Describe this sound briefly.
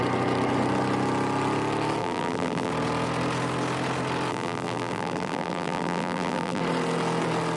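Motorcycle engine running on a track lap.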